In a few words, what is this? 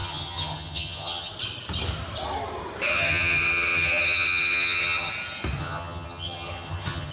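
buzzer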